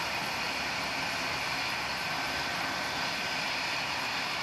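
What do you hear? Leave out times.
Leonardo AW189 helicopter's twin turboshaft engines and rotor running on the ground.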